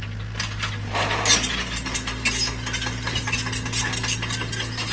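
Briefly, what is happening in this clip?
Sany SY60C mini excavator's diesel engine running steadily.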